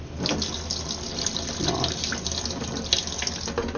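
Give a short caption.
Kitchen mixer tap running into a stainless steel sink, the stream splashing over a hand and a glass held beneath it, with a few light clinks. It is the first water drawn through the newly fitted combi boiler, run to check the water supply.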